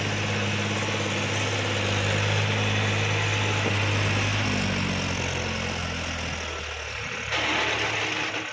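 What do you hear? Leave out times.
Diesel tractor engine working under a full trolley load, its note rising and falling with the throttle.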